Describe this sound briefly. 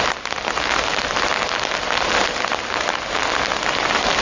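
Torrential rain falling steadily, a dense hiss broken by many sharp individual drop hits.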